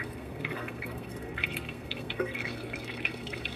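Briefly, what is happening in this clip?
Water dripping and splashing into a sink as a wet dreadlock is squeezed out, many small irregular drips over a faint steady hum.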